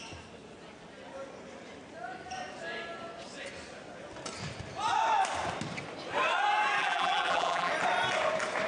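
Badminton rally: sharp racket strikes on the shuttlecock and thuds of players' feet on the court. From about five seconds in, a crowd of fans shouts and cheers loudly, swelling again a second later and carrying on as the point is won.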